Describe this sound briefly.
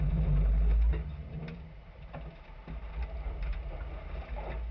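Off-road 4x4 driving over sand dunes, heard from outside the vehicle.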